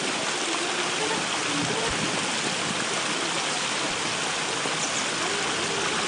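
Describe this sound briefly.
Shallow stream spilling over a low stone weir: a steady rush of running water.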